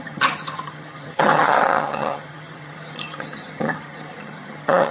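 Metal clinks and clanks of hand tools and parts against a Caterpillar 3412 diesel pump's housing during hand repair. A short clink comes about half a second in, and a louder ringing clank follows around one and a half seconds in. Two more clinks come near the end.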